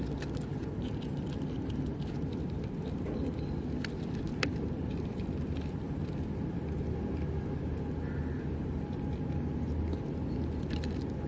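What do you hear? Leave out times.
Steady low hum and rumble throughout, with a few faint, scattered clicks and scrapes as a Eurasian red squirrel handles and nibbles peanuts on a wooden board.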